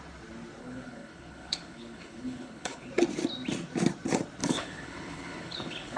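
Plastic jar of seasoning powder being handled with a spoon: small clicks and knocks, a quick run of them a little past the middle and another pair near the end.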